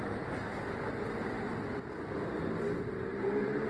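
Steady rumbling background noise, with a faint voice coming in near the end.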